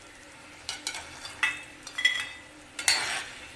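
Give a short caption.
Steel slotted ladle scraping and knocking against a steel kadhai as fried namak pare are lifted out of the hot oil and tipped onto a plate. It makes irregular clinks and scrapes, a few with a short metallic ring, over a faint sizzle of frying oil.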